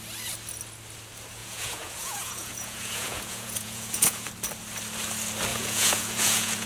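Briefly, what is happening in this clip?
Fabric rustling and a zipper on a hammock's mesh bug net as a person settles into the hammock.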